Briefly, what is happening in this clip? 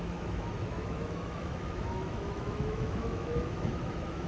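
Kawasaki R211A subway train running on the rails, a steady rumble with a faint motor whine that rises slowly in pitch as the train picks up speed after leaving a station.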